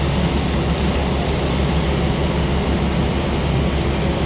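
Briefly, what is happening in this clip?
Steady engine drone of fire pumps with an even hiss of water spray over it.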